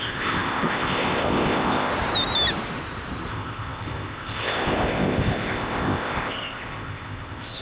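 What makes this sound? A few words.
ocean waves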